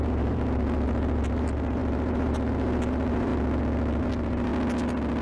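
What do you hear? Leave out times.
Aprilia Tuono V4's V4 engine dropping in revs as the bike slows.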